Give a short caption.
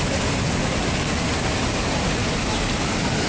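Steady, loud rush of a swollen river in flood, with muddy floodwater surging over its banks.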